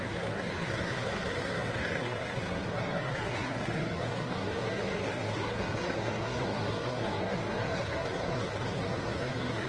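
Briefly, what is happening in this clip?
Tracked armoured vehicles, an infantry fighting vehicle and main battle tanks, running their engines and clattering on their steel tracks while turning on pavement.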